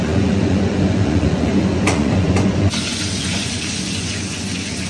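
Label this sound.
frying food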